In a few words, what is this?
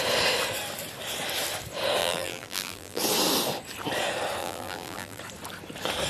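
breathing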